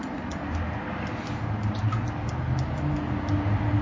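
Smartphone on-screen keyboard clicking as thumbs type, quick irregular taps about four a second, over a low steady hum.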